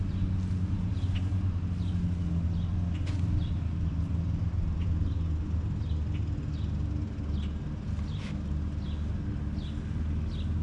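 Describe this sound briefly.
A steady low mechanical drone, like an engine or motor running.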